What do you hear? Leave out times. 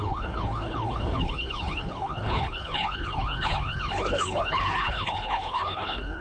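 Police car sirens yelping in quick rising and falling sweeps.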